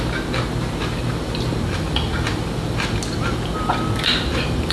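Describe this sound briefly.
Crunching clicks of a mouthful of crisp napa cabbage kimchi being chewed.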